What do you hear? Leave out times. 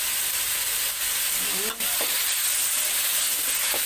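Spice paste sizzling as it fries in oil in a wok, a steady hiss.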